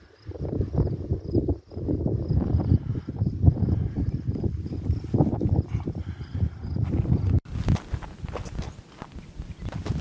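Wind buffeting the camera microphone in uneven low gusts. A faint, high, pulsing chirp runs through the first part. An abrupt cut about three-quarters of the way through changes the sound.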